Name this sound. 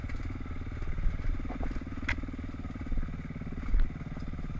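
dirt bike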